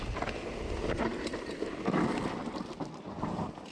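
Wind buffeting the microphone over the tyre rumble and rattling of a mountain bike riding down a trail, with scattered clicks and clatters, a little louder about two seconds in and easing off near the end.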